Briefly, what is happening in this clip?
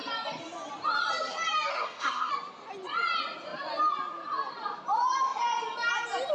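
High-pitched children's voices talking and calling out over one another, continuously and fairly loud.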